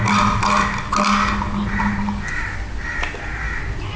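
Several short, harsh bird calls in the background, preceded by a few brief knocks and rustles of handling.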